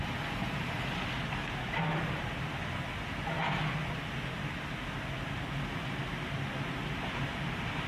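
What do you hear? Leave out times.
Excavator's diesel engine running steadily during demolition of a wooden house.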